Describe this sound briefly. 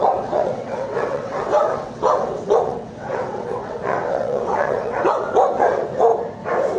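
Dog barking repeatedly.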